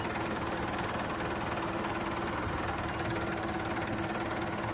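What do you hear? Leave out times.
John Deere 5510 tractor's four-cylinder turbo diesel engine running steadily.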